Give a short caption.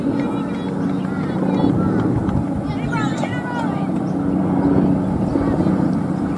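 A steady low mechanical hum, like an engine running.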